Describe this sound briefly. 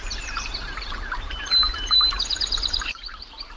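Birdsong ambience: several birds chirping and calling in quick high notes.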